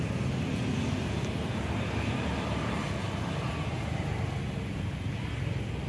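Steady low rumbling outdoor background noise with a fainter hiss above it, unbroken throughout, with no distinct events.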